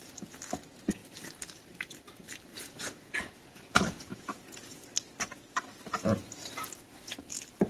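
Chef's knife cutting raw chicken breasts into strips on a plastic cutting board: faint, irregular soft cuts and light taps of the blade against the board, a little louder about three and a half seconds in.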